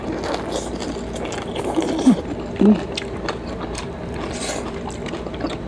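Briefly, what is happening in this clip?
Close-up eating sounds of boiled pork soup and soft cabbage eaten by hand: wet chewing, lip smacks and slurps as a string of small clicks.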